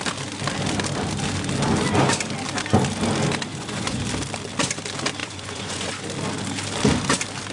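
PFM Hurricane flow-wrapping machine running as it wraps frozen food trays in plastic film: a steady hiss and low hum with frequent irregular sharp clicks and clatter.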